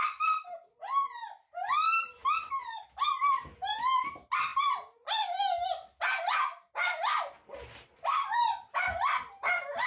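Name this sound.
dog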